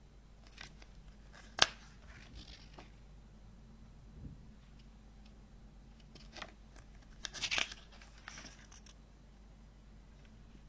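Pages of a glossy paper CD booklet being turned by hand, with paper rustling and sliding. A sharp click comes about one and a half seconds in, and a longer rustle of a page turn around seven and a half seconds in.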